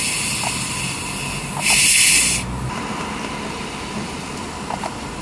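Carbonation hissing out of a large plastic soda bottle as its screw cap is twisted loose: a loud hiss dies away at the start, then a second, shorter hiss comes about one and a half seconds in, lasting under a second. A faint low hum and a few small clicks lie underneath.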